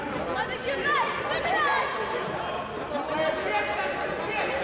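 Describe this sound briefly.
Several people's voices chattering over one another.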